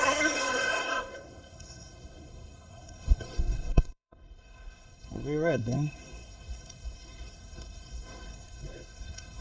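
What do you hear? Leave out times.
Mountain bike riding down a dirt trail, with rolling rumble and wind rush on a helmet camera's microphone. Several wordless whoops and hollers from the riders cut through it.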